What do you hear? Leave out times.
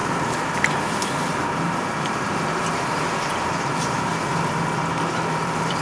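Steady machinery hum with a constant higher whine, unchanging in level throughout.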